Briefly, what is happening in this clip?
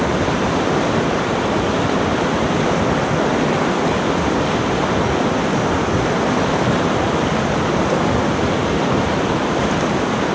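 River water rushing steadily over a pebble and rock bed, an even, unbroken rush of flowing water.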